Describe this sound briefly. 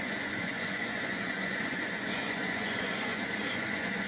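Propane burner running steadily under a cast-iron skillet of shrimp searing over a very hot fire.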